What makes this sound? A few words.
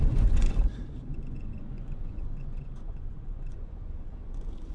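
police siren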